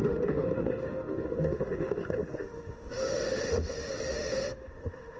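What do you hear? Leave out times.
Scuba breathing heard underwater through the camera's housing.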